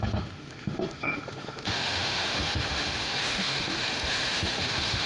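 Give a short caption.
Metal ladle clinking against a saucepan and scraping thick béchamel sauce out onto a metal baking tray.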